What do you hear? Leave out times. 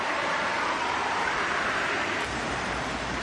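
Heritage electric tram running along street track.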